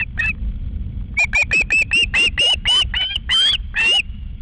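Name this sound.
osprey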